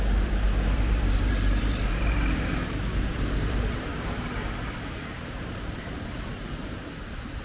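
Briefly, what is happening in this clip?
Road traffic: motor vehicle engines running in a continuous low rumble.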